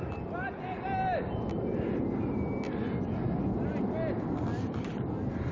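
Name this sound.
wind noise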